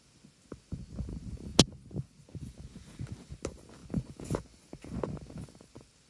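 Kittens tussling in play: a quick, irregular run of soft thumps and knocks as bodies and paws hit the floor and nearby objects. It starts about a second in, with one sharp, louder knock shortly after.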